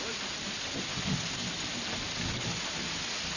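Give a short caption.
Heavy rain and hail pouring down in a steady hiss during a thunderstorm.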